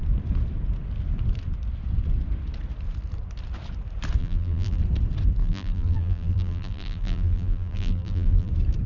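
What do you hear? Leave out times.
Wind buffeting the microphone in a steady low rumble.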